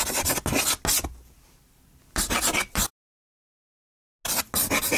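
Marker pen scribbling on a board in three short spells, scratchy strokes broken by small sharp ticks.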